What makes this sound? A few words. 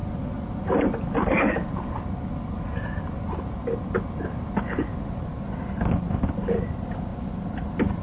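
hand work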